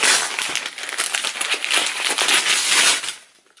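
Pink paper wrapping crinkling and tearing as a parcel is unwrapped by hand, a busy run of rustles and rips that stops about three and a half seconds in.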